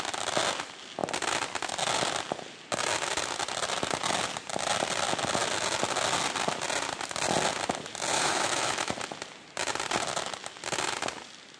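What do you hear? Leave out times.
Fireworks hissing and crackling almost without a break, with many sharp pops.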